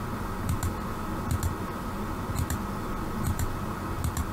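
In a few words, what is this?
computer mouse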